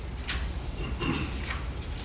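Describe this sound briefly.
Paper rustling and a few small knocks as a signed document is handled and passed along a meeting table, over a steady low room hum.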